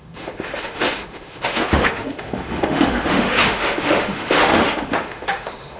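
Objects being handled: irregular rustling and scraping with light knocks and clicks, coming in bursts and dying down near the end.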